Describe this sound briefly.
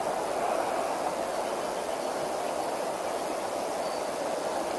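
Steady rush of river water flowing over rocks and shallows.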